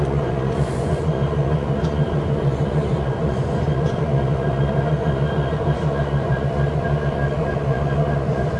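Norfolk Southern diesel locomotive running steadily, a low, even engine drone with a few faint clicks.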